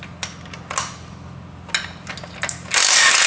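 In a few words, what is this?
impact driver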